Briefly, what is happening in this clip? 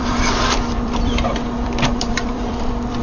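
Clicking keystrokes on a computer keyboard, a scattered series of key presses as a DOS command is typed, over a steady low hum.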